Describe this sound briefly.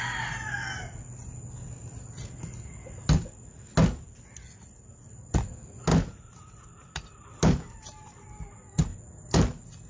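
Meat cleaver chopping through a singed pig's trotter onto a wooden board.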